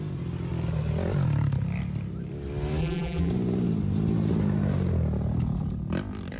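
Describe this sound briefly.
Race ATV (quad) engines revving hard as several quads accelerate past one after another on a dirt track. The engine pitch climbs through the gears and falls away with each pass.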